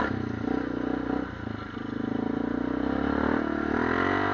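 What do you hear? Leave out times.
A few sharp knocks.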